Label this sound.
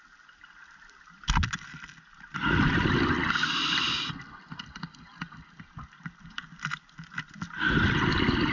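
scuba bubbles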